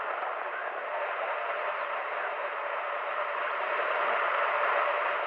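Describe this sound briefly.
Old-time radio static: a thin hiss that swells and fades in slow waves.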